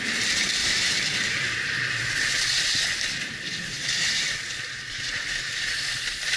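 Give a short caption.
Skis carving and scraping over packed snow in a run of turns, the hiss swelling with each turn, over a low rumble of wind on the microphone.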